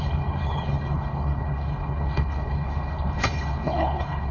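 A golf iron strikes the ball once, a single sharp click about three and a half seconds in.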